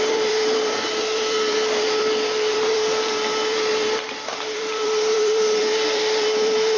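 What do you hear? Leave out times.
Electric vacuum cleaner running with a steady motor whine.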